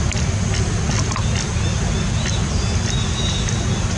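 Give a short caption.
Outdoor ambience.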